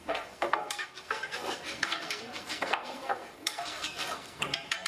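Fired clay roof tiles clinking and clattering against each other as they are stacked by hand, a quick, irregular run of sharp ringing knocks.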